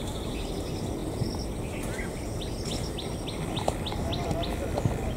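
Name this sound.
birds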